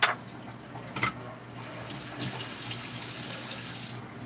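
Kitchen tap running into a stainless steel sink during washing-up, coming on about one and a half seconds in after three sharp knocks.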